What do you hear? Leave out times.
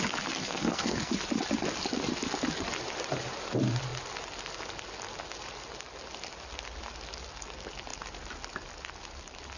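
Water sprayed onto burning mounds of matches.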